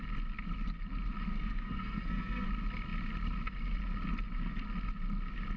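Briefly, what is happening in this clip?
An engine running steadily at an even pitch, with a heavy low rumble underneath.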